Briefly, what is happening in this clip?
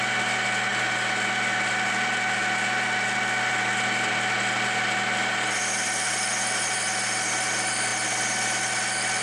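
A 13x40 metal lathe running with a steady motor whine and hum as a carbide tool turns a brass hose-barb fitting.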